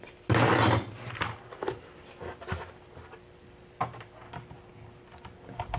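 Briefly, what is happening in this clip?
Paper masks and stencil pieces being handled and lifted off a freshly spray-painted poster board: scattered rustles, scrapes and knocks, a few of them sharper, with short gaps between.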